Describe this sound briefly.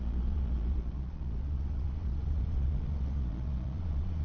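Scania OmniCity city bus heard from inside its passenger cabin while driving: a steady low engine and road rumble that swells louder a few times, with a faint whine gliding up and down in pitch.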